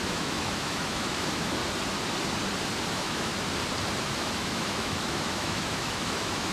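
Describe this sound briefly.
Steady rush of a fast, rocky mountain stream, water running over rocks and riffles in an even, unbroken roar.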